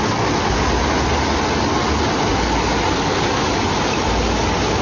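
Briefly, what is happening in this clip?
Water of a small rocky stream rushing down a short cascade over stones, a loud, steady rush.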